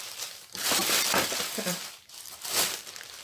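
Crinkling of the plastic-wrapped packets of diamond painting kits being handled and lifted out of a parcel, in rustling bursts with one sharp click partway through.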